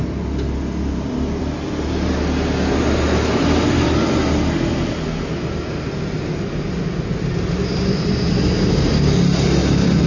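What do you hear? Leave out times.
Stainless-steel double-cone coffee powder mixer running: its electric motor and drive hum steadily as the cone turns, growing a little louder.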